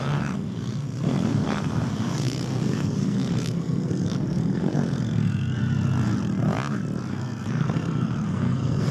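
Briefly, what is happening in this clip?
Several motocross dirt bikes racing, their engines revving up and falling back again and again as they pass and take the jumps, over the chatter of a crowd.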